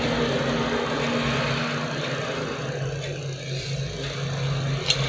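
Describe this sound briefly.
A steady low mechanical hum under a faint even hiss.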